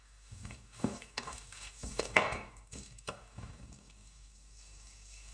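Spatula scraping and knocking against the pan while turning onion-tomato masala, a few irregular taps in the first three seconds, then a faint frying sizzle that grows slightly near the end as the heat is raised.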